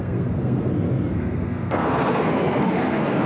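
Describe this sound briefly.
Military jet aircraft flying past.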